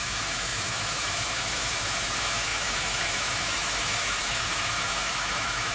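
Chicken stock poured into a hot skillet of seared chicken legs, hitting the pan with a steady hiss and sizzle as it flashes to steam. The pan is being deglazed.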